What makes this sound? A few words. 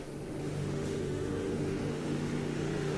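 UTV engine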